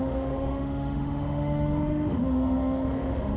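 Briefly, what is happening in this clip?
Honda S2000 race car's 2.0-litre four-cylinder engine heard from inside the car under hard acceleration.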